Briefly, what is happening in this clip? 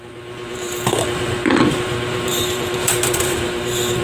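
A few sharp clicks and clatters of kitchen utensils and cookware being handled.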